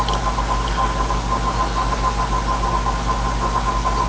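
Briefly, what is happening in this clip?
Steady low electrical or mechanical hum with a thin steady whine above it: unchanging room background noise.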